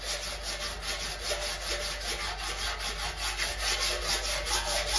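Body file rasping across a classic Mini's front wing in quick, even strokes. The file is checking the hammered-out dent: the metal it skims marks the high spots, and what it misses shows the lows.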